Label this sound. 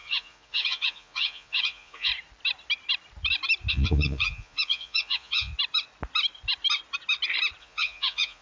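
bird flock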